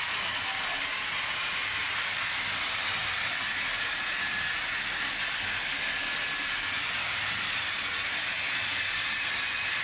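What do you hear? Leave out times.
Battery-powered toy train running steadily along a plastic track, its small motor and gears giving a continuous whirring hiss with a faint wavering whine.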